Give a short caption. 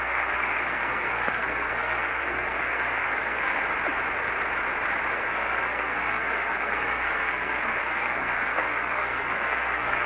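Radio static hiss on the Apollo 11 air-to-ground voice channel, narrow like a radio link, with a low steady hum beneath: the open channel carrying no voice.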